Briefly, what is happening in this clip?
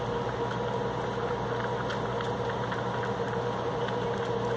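Steady mechanical hum with a few fixed pitches in it, unchanging throughout, with a few faint clicks now and then.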